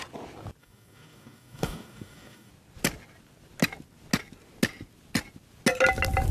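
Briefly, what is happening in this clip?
An old Estwing hatchet chopping a board into kindling: about ten sharp, separate strikes of the steel head into the wood, at uneven spacing.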